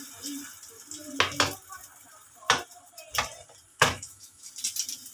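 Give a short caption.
A silicone spatula and a nonstick frying pan knocking and clattering on a gas stove: a series of sharp knocks.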